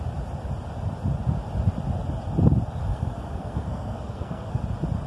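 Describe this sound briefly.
Wind buffeting the microphone, an uneven low rumble that swells and fades.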